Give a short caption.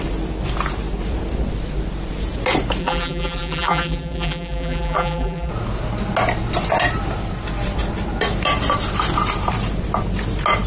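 Plastic spatula and scoop scraping and knocking against a glass mixing bowl and a plastic food-chopper bowl as pieces of fried chicken, bread and pepper are stirred and scooped in.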